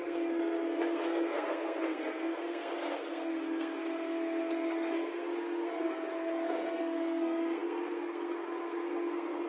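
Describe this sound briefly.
JCB 3CX backhoe loader running with a steady droning hum as its bucket digs a pit in stony soil.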